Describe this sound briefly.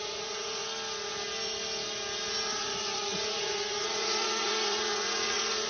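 Small quadcopter's electric motors and propellers whining steadily in a low hover.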